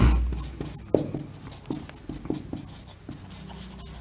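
Marker pen writing on a whiteboard: a few short, faint strokes with pauses between them, after a soft thump at the start.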